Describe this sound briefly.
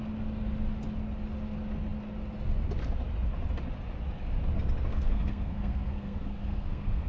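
Volvo FH truck running on a wet road, heard from inside the cab: a steady low engine drone with tyre and road rumble.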